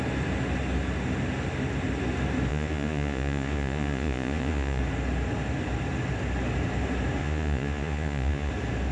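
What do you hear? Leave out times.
Bombardier Q400's Pratt & Whitney PW150A turboprop engines and propellers running at low power, heard from inside the cabin as the airliner taxis after landing: a steady low drone with several held tones.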